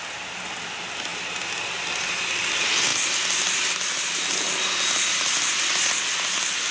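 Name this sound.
model train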